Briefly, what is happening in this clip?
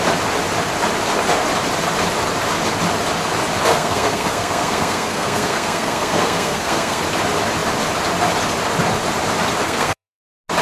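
Spiced onion-tomato masala sizzling steadily as it fries in an aluminium kadai, with a few scrapes and knocks of a spatula against the pan.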